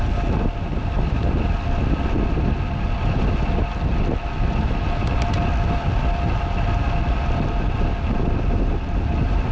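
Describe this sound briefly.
Steady rush of wind buffeting a bicycle-mounted action camera's microphone at about 40 km/h, heavy and rumbling.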